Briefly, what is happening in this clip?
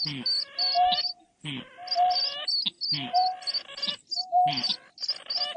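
Recorded night-bird lure calls of the greater painted-snipe and a rail playing together.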